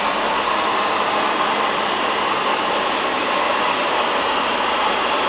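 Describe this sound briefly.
LL-306 (X500) robot vacuum cleaner running, a steady motor whir that swells gently now and then as it moves about.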